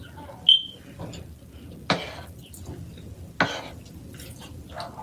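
A short, sharp high-pitched ping about a second in, then two sharp clicks about a second and a half apart.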